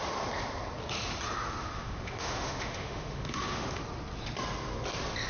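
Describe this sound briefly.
Badminton rally.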